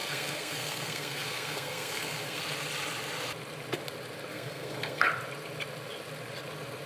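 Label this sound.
frying vegetables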